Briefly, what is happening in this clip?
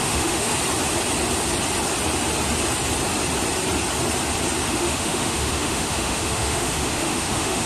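Large wooden water wheel, nearly 10 m across, turning, with water rushing and splashing through it in a steady wash of sound.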